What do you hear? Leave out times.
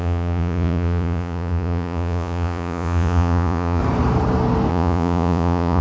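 Mazda Miata's four-cylinder engine running while driving with the top down, heard together with wind and road noise from the open cockpit.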